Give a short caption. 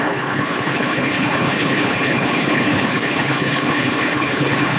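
Crankshaft belt-polishing machine running, its abrasive belt rubbing on the turning crankshaft journal: a steady mechanical whir and hiss with a few steady hum tones.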